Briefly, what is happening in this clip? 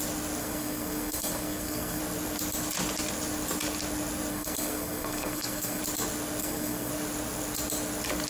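Sparse, irregular keystrokes and clicks from a computer keyboard and mouse as commands are entered, over a faint steady hum.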